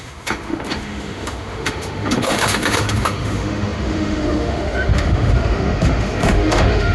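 Scattered knocks, clicks and rustling from someone getting up and moving about with a poster board, over a low rumble that grows steadily louder as they go outdoors.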